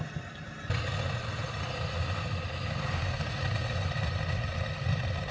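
Shop vac motor running steadily, its hose on the air conditioner's condensate drain line, sucking the line to pull out rust and crud. The sound jumps abruptly louder about a second in and then holds steady.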